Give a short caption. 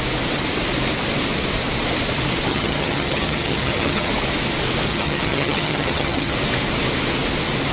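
Small creek waterfall: water rushing and splashing steadily over rock ledges.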